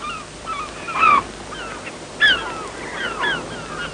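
Gulls calling: a string of short cries, each falling in pitch, with two louder ones about a second and about two and a half seconds in.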